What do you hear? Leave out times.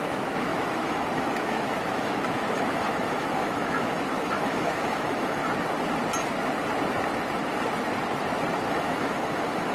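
Shallow rocky stream rushing over and between boulders: a steady, even water noise.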